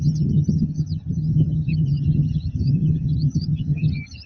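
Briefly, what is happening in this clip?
Several birds chirping and calling.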